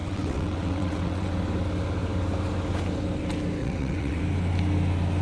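Steady low mechanical hum with a held tone from a running machine, aircraft or airport ground equipment, and a few light ticks over it.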